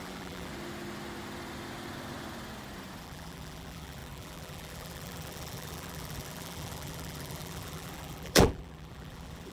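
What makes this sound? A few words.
car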